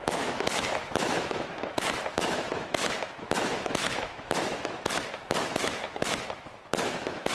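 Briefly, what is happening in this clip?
Tropic Eagle 41 firework battery, a 25-shot cake, firing.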